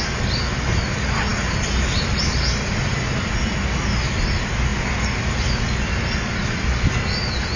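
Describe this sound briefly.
Outdoor ambience: small birds chirping over a steady low rumble.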